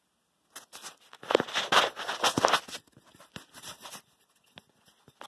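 Handling noises: a stainless steel capsule being shifted and set onto a wooden block on the drill press table, a dense run of knocks and scrapes that fades into a few scattered light clicks. The drill is not running.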